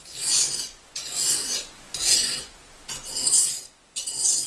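A paring knife being sharpened on a coarse, oiled whetstone: five scraping strokes of the blade across the stone, about one a second.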